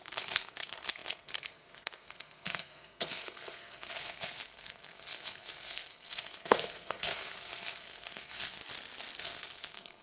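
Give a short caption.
Plastic bubble-wrap bags of accessories crinkling and rustling as they are handled, with sharp crackles and small knocks against the cardboard box.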